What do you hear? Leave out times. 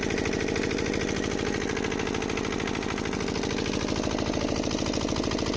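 Single-cylinder diesel engine of a water pump set running steadily with a rapid, even chugging. It is running with its gasket blown and smoke leaking out, which the owner takes for a failed gasket.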